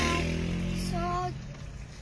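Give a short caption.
A motor vehicle passing close by.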